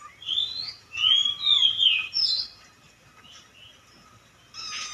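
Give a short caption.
Young kampung (village) kitten mewing.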